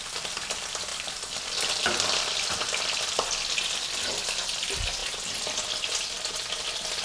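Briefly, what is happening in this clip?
Whole shrimp frying in garlic oil in a pan.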